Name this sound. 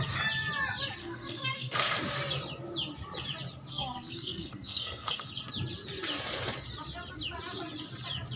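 shovel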